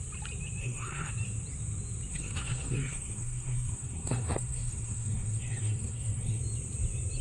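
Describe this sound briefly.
Birds calling outdoors, with repeated short curved calls and chirp runs, over a steady high-pitched insect drone and a low rumble.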